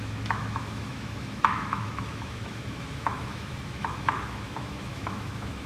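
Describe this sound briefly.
A utensil tapping and scraping in a frying pan as mince is stirred and squashed, about a dozen irregular light knocks.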